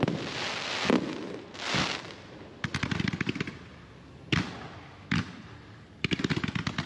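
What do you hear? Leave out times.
Fireworks and firecrackers going off in repeated dense volleys of rapid bangs and crackling.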